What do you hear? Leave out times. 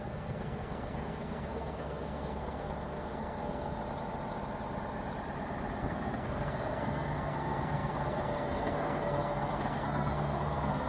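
Heavy diesel engine of a Kirovets tractor idling, its speed stepping up and down a few times.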